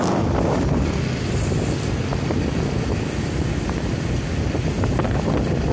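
Heavy, steady wind buffeting on the microphone of a moving motorcycle, with the motorcycles' engines and road noise mixed in underneath.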